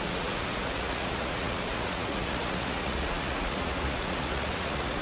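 Steady wind rushing past and buffeting the microphone, with a flickering low rumble and no distinct events.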